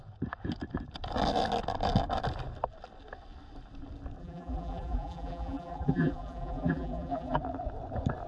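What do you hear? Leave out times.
Underwater water noise through a camera housing, with scattered clicks throughout.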